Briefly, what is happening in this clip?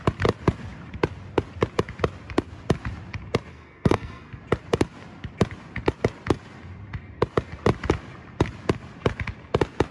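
Fireworks and firecrackers going off.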